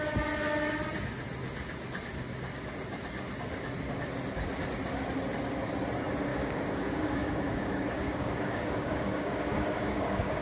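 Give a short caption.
A train running with wheels clacking over the rail joints.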